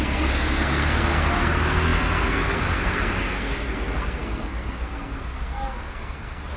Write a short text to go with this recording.
in the Street, traffic sound, Binaural recording, Zoom H6+ Soundman OKM II